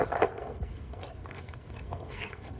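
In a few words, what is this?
paper rustling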